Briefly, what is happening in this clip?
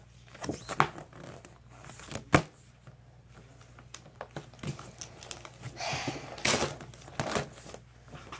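School folders being handled and stacked: rustling and crinkling.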